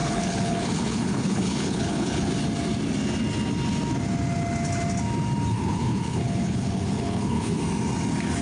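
Steady loud rumble of a diesel locomotive moving off past the level crossing, mixed with road traffic, with a faint tone alternating between two pitches about once a second.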